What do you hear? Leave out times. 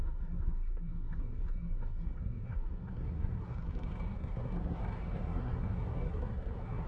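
Mercedes-Benz Actros truck reversing, its reversing alarm beeping at an even pace over the steady running of the diesel engine.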